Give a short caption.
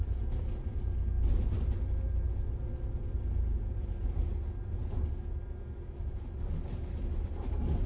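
City bus in motion, heard from inside the cabin: low engine and road rumble with a steady hum, swelling and easing a little as it drives.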